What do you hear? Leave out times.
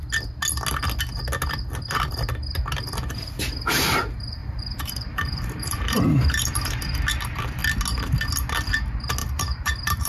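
Cordless drill running with its bit against a vise jaw plate: a few short trigger blips, a brief run.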